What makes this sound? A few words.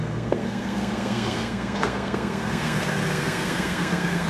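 footsteps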